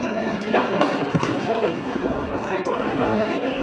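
Spectators chatting close by in an indoor sports hall, with one sharp knock about a second in.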